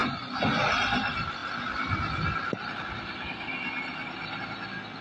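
Heavy cargo truck's diesel engine working under load as the truck crawls along a rutted mud track, louder in the first few seconds and then steadier. There is a single sharp click about two and a half seconds in.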